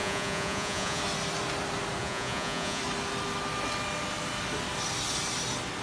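CNC double-end oval tenoning machine running steadily, its spindle motors and dust extraction giving a whirring hum with faint steady tones. A brighter hiss rises briefly about four and a half seconds in.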